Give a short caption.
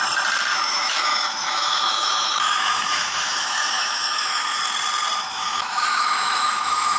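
Bandsaw cutting a curved line through a wooden board.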